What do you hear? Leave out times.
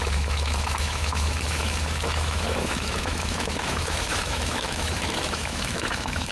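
Pieces of fish deep-frying in a skillet of hot oil: a steady sizzle with scattered sharp pops.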